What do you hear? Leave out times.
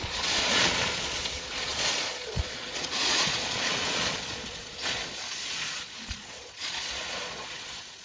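Dry fallen leaves rustling and crunching as they are scooped up by hand and packed into a woven plastic sack, coming in repeated swells.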